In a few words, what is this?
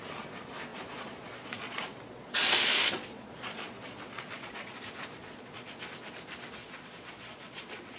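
aerosol spray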